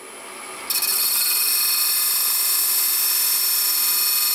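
Wood lathe running up to speed, then steel divider points pressed into the spinning wooden cylinder to score marking lines. This gives a loud, high scraping hiss that starts about a second in, holds steady and cuts off suddenly near the end.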